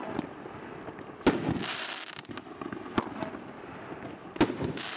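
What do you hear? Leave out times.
Dominator DM502 'Living Dead' 500-gram fireworks cake firing its 1.5-inch shells.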